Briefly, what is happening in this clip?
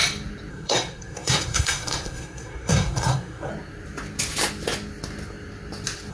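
Scattered sharp clicks and taps, about half a dozen.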